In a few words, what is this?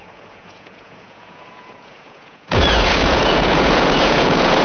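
blast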